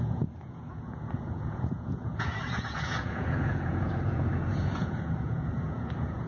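Steady low hum of a moving car's engine and tyres, heard from inside the cabin, with a brief rushing noise about two and a half seconds in.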